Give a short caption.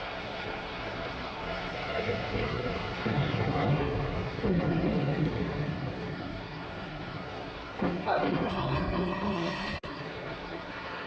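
Echoing indoor diving-pool hall with divers hitting the water.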